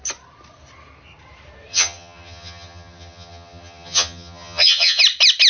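Indian ringneck parakeets: three short, sharp sounds a couple of seconds apart, then near the end a loud run of harsh screeches, each dropping in pitch, about seven a second.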